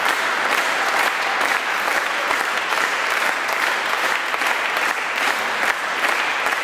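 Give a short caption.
Audience applauding, a steady, sustained round of clapping.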